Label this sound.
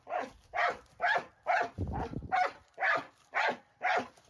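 dog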